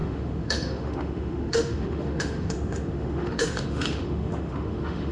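A person swallowing a large tablet with water: a few short, soft gulping and mouth sounds over a steady low background hum.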